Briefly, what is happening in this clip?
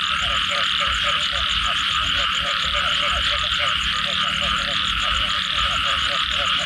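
Dense chorus of many frogs calling together after rain: an unbroken mass of croaks with a lower layer of fast, rhythmically repeated calls.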